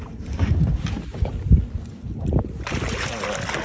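A large halibut splashing and thrashing at the surface beside the boat as it is brought up and gaffed: a few low knocks, then a burst of splashing water starting about three seconds in.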